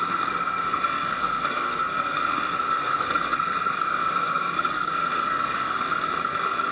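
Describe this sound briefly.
Aero L-29 Delfín's Motorlet M-701 turbojet heard from inside the cockpit in flight: a steady high whine over an even rush of noise, unchanging throughout.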